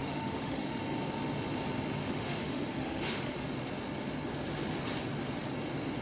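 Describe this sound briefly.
Steady, loud industrial din of a steel melt shop while an induction furnace taps molten steel into a ladle.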